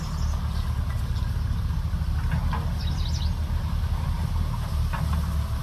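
Steady low rumble, with a few faint light clinks of a spoon and chopsticks against a small bowl.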